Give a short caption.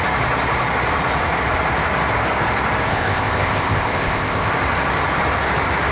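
KiHa 40 diesel railcar's engine running steadily as the train pulls away from the platform.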